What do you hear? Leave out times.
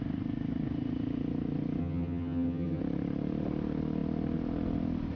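Motorcycle engine running under way.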